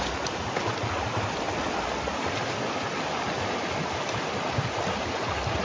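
Mountain creek rushing steadily, a normally dry bed now running high with rainwater, deep enough that it has to be waded.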